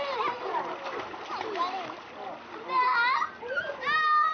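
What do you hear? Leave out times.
Young children chattering and shouting while they splash in a backyard swimming pool.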